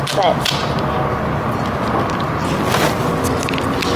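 Handling noise from a roll of tape being worked around a tool: a few sharp clicks and brief rasps, the loudest about three seconds in.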